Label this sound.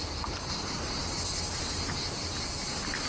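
insects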